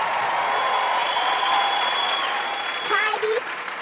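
A large studio audience applauding, with a voice heard briefly over it near the end.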